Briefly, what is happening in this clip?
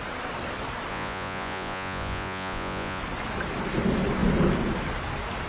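Steady rain falling.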